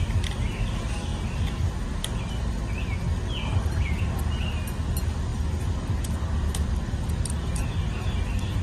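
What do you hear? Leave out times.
Eastern gray squirrel chewing seeds held in its paws: crisp crunching clicks, irregular and scattered throughout. Small birds chirp faintly in the background over a low steady rumble.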